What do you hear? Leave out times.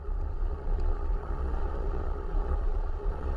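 Steady wind and rolling noise on the microphone of a camera riding on a bicycle, strongest in the low rumble.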